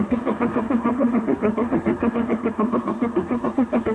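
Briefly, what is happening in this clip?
BR Standard Class 9F 2-10-0 steam locomotive working hard up a gradient.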